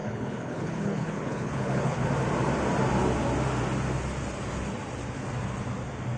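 Motor vehicle passing by, a low engine hum over road noise that swells to a peak about two and a half seconds in and then fades.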